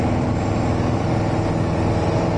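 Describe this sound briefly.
Mooney single-engine piston airplane's engine and propeller droning steadily in flight, heard from inside the cabin.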